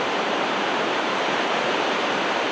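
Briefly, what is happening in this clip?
Calm ocean waves breaking and washing onto a beach.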